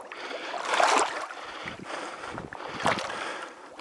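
A person wading through shallow marsh water, the water swishing and sloshing around the legs with each stride, in surges about once a second.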